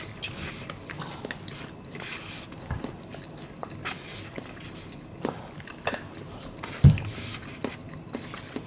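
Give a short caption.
A toddler eating and drinking at the table: quiet chewing and small mouth clicks, with a couple of soft thumps.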